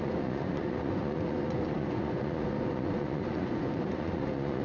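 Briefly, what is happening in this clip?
Cabin noise of an Airbus A321 landing: a steady engine hum with a tone that glides slightly lower as thrust comes back.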